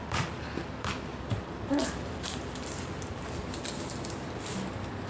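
A football being kicked up and juggled on the foot: two sharp thumps about a third of a second and a second in, then two fainter taps around one and a half and two seconds in.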